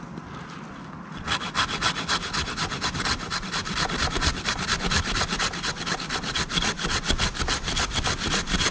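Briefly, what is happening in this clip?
Hand pruning saw cutting through a tree limb in fast, steady back-and-forth strokes.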